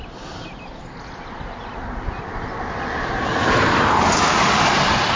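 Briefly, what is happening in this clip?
A car passing on the road.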